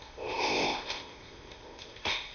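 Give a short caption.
Slurping instant pot noodles from the cup, eaten with a fork.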